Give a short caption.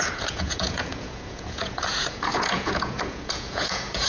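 Cardstock being folded along its score lines and rubbed down with a bone folder: faint, irregular light taps, scrapes and paper rustles.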